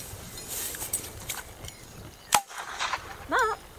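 Gundog dummy launcher fired once: a single sharp shot a little past halfway, launching a training dummy for the dog to retrieve.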